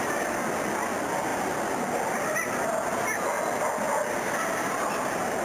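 Steady crowd hubbub filling a large exhibition hall, with a dog barking now and then.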